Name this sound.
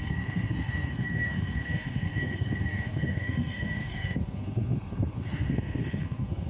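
bench grinder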